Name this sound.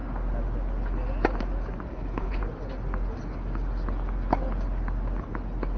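tennis ball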